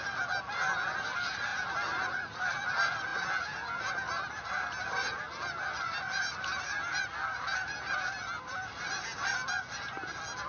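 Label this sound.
geese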